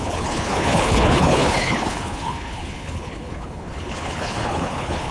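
Sea surf on a sand beach: a wave breaks and washes up, swelling to a peak about a second in and then fading, with a second, smaller swell near the end.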